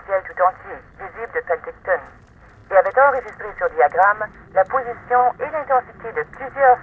Dominion Radio Astrophysical Observatory Okanagan-Similkameen D, BC, Canada - Introduction at the gate
An observatory hidden in the mountains, discovered by accident during a drive through Canada.
One can visit the site alone by walking around outside the facility, thanks to a series of weather-worn boxes that playback audio recordings in French-Canadian or English explaining the history of the now closed observatory.
This is one of the first boxes near the entrance of the place.
23 July 2011, 15:00